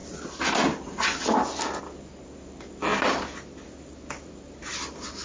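Pages of a thin paperback picture book being opened and turned by hand: a few short paper rustles and soft taps about half a second in and again about three seconds in, with near silence between.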